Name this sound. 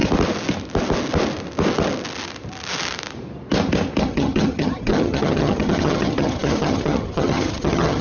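fireworks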